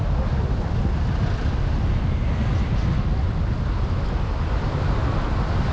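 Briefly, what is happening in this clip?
Car driving slowly on wet city streets: a steady low rumble of engine and tyre noise.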